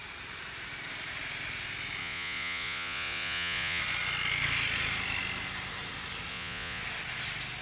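A motor vehicle passing by: its engine noise swells to its loudest about halfway through and fades away again.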